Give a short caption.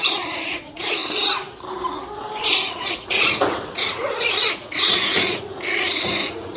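Pinscher puppies yapping and growling as they play-fight.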